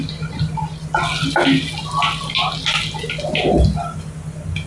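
Cumin seeds sizzling and crackling in hot oil as a wooden spoon stirs them in the pan, with scattered sharp pops, thickest in the middle.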